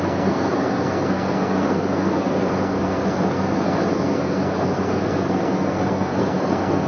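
Floodwater rushing and churning through a breach in a rice-field dike, steady throughout. Underneath runs a steady low engine drone.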